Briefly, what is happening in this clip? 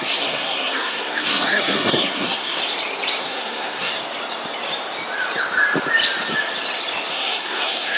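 Many birds chirping and calling in short, scattered notes over a steady high-pitched hiss.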